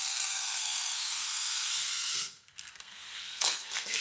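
A die-cast toy car's wheels rolling fast along plastic Hot Wheels track make a steady rushing sound that stops abruptly about two and a half seconds in. A short plastic click follows near the end.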